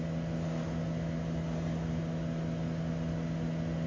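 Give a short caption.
Steady, loud machine drone with a low hum of several fixed pitches, typical of the furnace and glory-hole blowers in a glassblowing studio.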